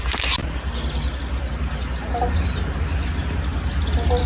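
Banjo frogs calling faintly: a few short, low single 'bonk' notes, one about two and a half seconds in and another near the end, over a steady low rumble of wind.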